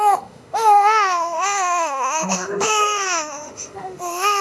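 An infant crying hard in a series of four high-pitched wails, the longest lasting about a second and a half.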